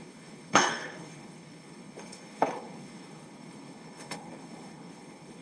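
Two sharp metal clinks about two seconds apart, the first ringing briefly: the freshly domed steel concho knocking against the steel pipe-cap die as it is taken out.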